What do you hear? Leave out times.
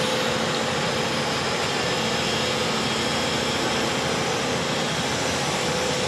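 Crawler excavator's diesel engine running steadily while it lowers a concrete drainage pipe on a strap from its bucket, with a constant engine hum.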